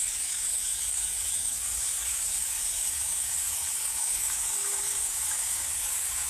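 Aerosol spray-paint can spraying in one long, steady hiss, laying a second coat of paint over primer on car sheet metal.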